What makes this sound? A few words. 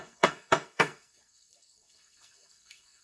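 wood striking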